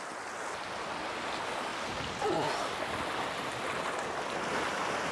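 Steady rush of sea surf washing against a rocky shore.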